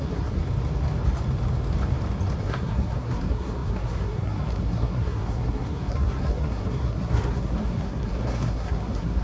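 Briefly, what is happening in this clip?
Inside the cabin of an Embraer E195 airliner taxiing after landing: a steady low rumble from its CF34 turbofans at low power and the wheels on the taxiway, slowly getting quieter.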